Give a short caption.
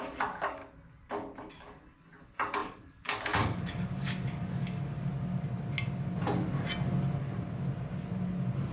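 Metal parts of a Delta 14-inch band saw clanking and clicking as they are handled and fitted back together, in quick separate knocks.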